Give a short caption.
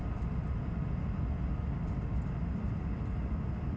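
Steady cabin noise of a jet airliner on descent, heard from inside the cabin at a window seat: an even, low rumble of engines and rushing air that does not change.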